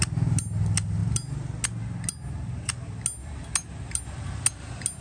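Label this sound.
lighter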